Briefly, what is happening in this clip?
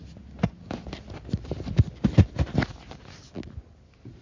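Irregular knocks and thumps of footsteps and a phone being handled while it is carried.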